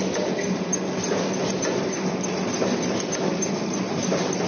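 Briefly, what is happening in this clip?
Travel-pack wet wipes packaging machine running: a steady mechanical clatter over a constant hum, with fast light clicking throughout.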